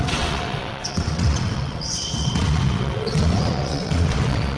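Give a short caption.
Basketball bouncing on a wooden court floor, the bounces coming irregularly, with short high squeaks between them.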